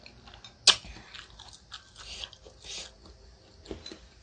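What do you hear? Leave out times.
A person eating noodles close to the microphone.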